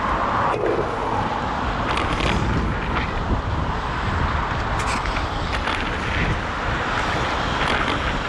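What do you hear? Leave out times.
Wind rumbling on the microphone of a moving bicycle, over city road traffic.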